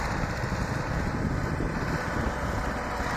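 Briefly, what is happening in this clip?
DT-75 crawler tractor's diesel engine running hard, its dozer blade pushing manure into a pile, with a steady rapid knocking clatter. The engine is under heavy load and puffs black smoke.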